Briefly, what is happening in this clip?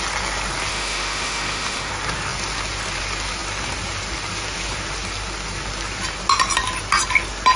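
Chicken kebabs sizzling softly and steadily in fresh cream in a frying pan over a low flame.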